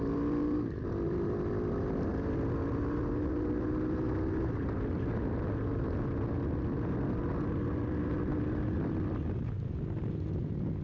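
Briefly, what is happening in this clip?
Bored-up 250cc single-cylinder engine of a Honda Megapro Mono / Verza motorcycle under way.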